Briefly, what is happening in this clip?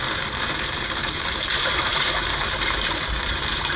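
Steady outdoor background hiss with a faint high-pitched band.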